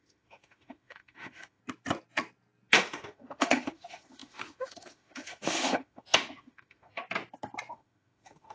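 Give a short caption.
Upper Deck Premier hockey card boxes and cards being handled and opened by hand: irregular taps, rustles and scrapes of cardboard and card stock, with a few louder bursts spread through.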